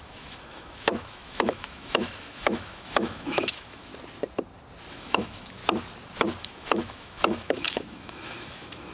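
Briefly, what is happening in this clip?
Schrade SCHF37 survival knife, a heavy 6 mm thick carbon-steel blade, chopping into wood.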